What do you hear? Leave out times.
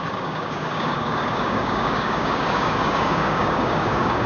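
Kominato Railway diesel railcar train running slowly past, with a few sharp clicks from the wheels on rail joints.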